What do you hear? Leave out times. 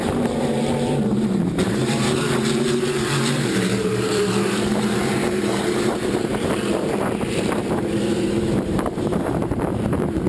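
Racing powerboat engines running at speed offshore, a loud continuous engine drone whose pitch wavers and shifts as the boats run past.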